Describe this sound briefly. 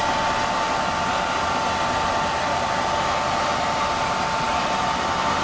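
Eurocopter EC130 helicopter's turbine engine running steadily, a constant whine over an even rush of noise, heard from inside the cabin.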